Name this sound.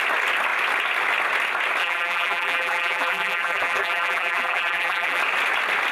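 audience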